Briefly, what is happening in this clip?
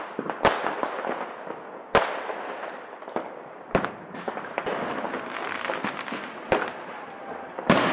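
Fireworks and firecrackers going off: many irregular sharp bangs, some louder and some fainter.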